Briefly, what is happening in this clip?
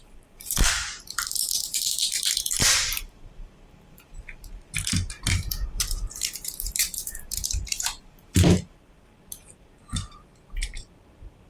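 Hands handling a disassembled smartphone's motherboard and frame: scattered small clicks, taps and short scraping noises, with a few sharper clicks.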